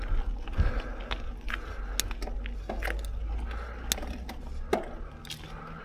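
Mountain bike rolling over rough ground: irregular sharp clicks and rattles from the bike's chain and parts, over a low wind rumble on the microphone.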